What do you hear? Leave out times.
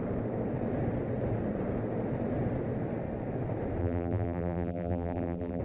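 Wind rushing over an action camera's microphone in paragliding flight: a loud, steady, low noise with no let-up.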